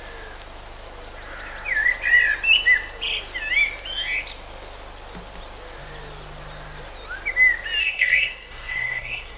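A songbird singing two short warbling phrases of quick rising and falling notes, one about one and a half seconds in and one about seven and a half seconds in, over a faint steady background noise.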